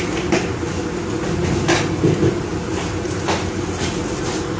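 A few soft knocks and rustles of kitchen things being handled, over a steady background hum.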